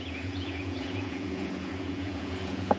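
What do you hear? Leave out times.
Small birds chirping here and there over a steady low hum.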